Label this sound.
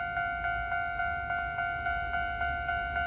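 crossing alarm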